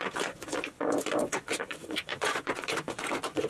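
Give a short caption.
Makeup tubes, bottles and compacts being picked up and set down on a tabletop: a quiet, irregular run of light clicks and taps.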